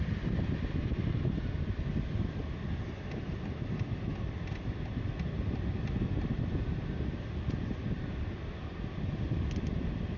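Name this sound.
windshield wipers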